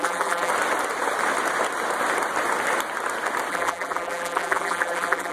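A large audience applauding: dense, steady clapping from hundreds of people, easing a little in the second half.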